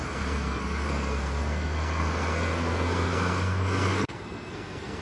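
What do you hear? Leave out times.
A diesel truck passing close by.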